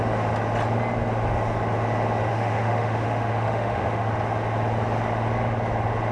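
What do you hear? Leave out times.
Farm tractor's diesel engine running steadily under load while pulling a tine cultivator through soil.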